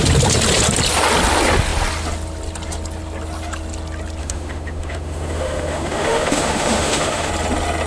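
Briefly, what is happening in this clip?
A cast net being thrown.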